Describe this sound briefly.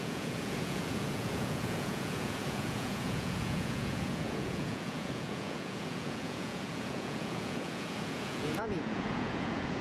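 Steady noise of breaking ocean surf and whitewater.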